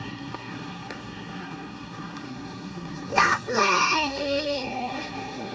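A young girl's high-pitched voice: a quick rising squeal about three seconds in, then a held, wavering sung note of about two seconds. Under it runs a steady low background hum.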